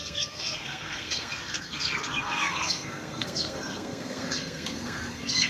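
Birds chirping, with many short calls and quick falling chirps.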